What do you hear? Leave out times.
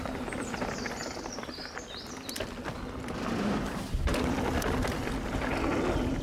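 Specialized Enduro mountain bike rolling down a dirt trail, with tyre noise and rattling.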